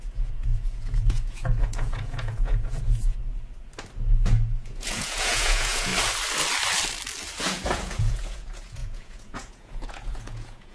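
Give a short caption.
Hockey trading cards handled and flipped through by hand, with small soft clicks and rustles.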